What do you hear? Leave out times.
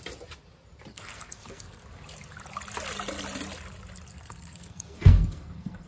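Tap water pouring into a stainless steel basin in steady stretches.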